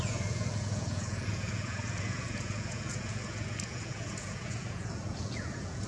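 Low rumble of a passing motor vehicle's engine, fading slowly away. A couple of short high chirps fall in pitch, one near the start and one about five and a half seconds in.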